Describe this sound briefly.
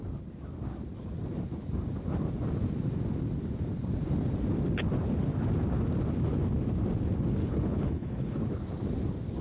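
Wind buffeting an outdoor microphone.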